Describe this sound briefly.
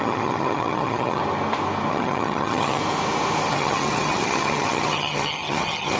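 Manual lathe running steadily while a boring bar cuts the bore of a spinning nylon bearing housing, peeling off curled nylon swarf.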